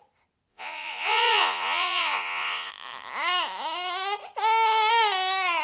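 Baby whining: fussy, wavering cries that rise and fall in pitch, starting about a second in after a brief pause and ending in a longer held wail.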